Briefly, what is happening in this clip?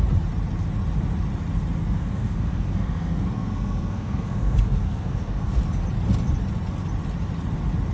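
Cabin of a 1951 Pontiac FleetLeader Deluxe on the move: steady low engine and road rumble, with a few brief knocks along the way.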